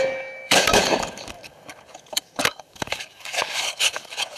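Close shotgun blasts: one at the very start and another just under a second in, each dying away briefly. About two and a half seconds in come two sharper, quieter cracks, then rustling and handling noise.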